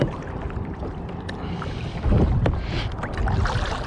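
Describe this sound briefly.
Water splashing and lapping around a kayak, with wind buffeting the microphone.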